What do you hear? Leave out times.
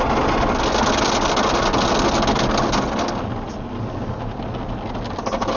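Rotating brushes of a tunnel car wash scrubbing against the car's glass and body with water spray, heard from inside the car as a rushing, fast patter of strips slapping the windows.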